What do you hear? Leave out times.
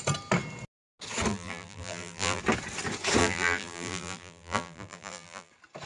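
Irregular clatter of sharp knocks, clinks and scrapes.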